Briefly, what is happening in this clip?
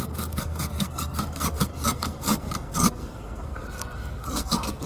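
Close-miked crunching and chewing of raw onion.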